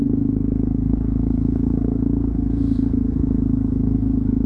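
Yamaha MT-03 660 motorcycle's single-cylinder engine running at a steady speed under way, its note holding constant.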